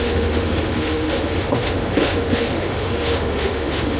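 Lemon pepper seasoning shaken from a spice shaker over a whole raw chicken: a dry rattling swish repeated about three times a second, with two light knocks about one and a half seconds in.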